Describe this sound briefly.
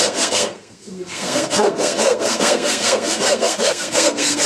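Handsaw cutting across a hard maple block.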